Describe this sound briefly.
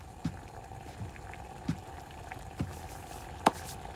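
A knife cutting through a head of cabbage on a wooden cutting board.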